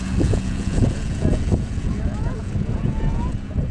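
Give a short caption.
Quad bike (ATV) engine running with a steady hum.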